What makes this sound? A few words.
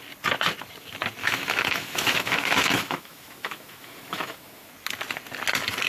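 packaging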